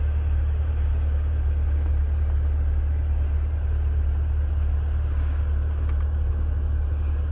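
Steady low rumble heard inside a 2020 Chevrolet Corvette's cabin.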